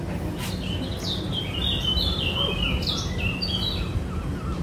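A songbird singing a run of quick, falling notes for about three seconds, starting about a second in, over a steady low background rumble.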